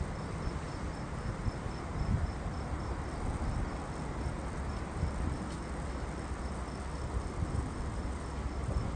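A cricket chirping steadily, a thin high pulse repeating about two to three times a second, over a low rumble.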